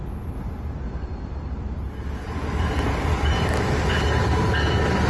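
Brightline passenger train with a Siemens Charger diesel locomotive approaching; its running noise swells steadily from about one and a half seconds in, with a few short high-pitched tones over it near the end.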